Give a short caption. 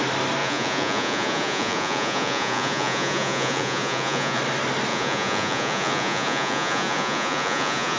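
A plastic film washing line running: the paddle rollers of a floating washing tank churning water and plastic flakes, with the plant's motors giving a steady, loud machinery din.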